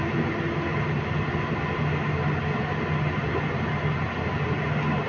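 A steady low hum with an even background hiss, unchanging throughout.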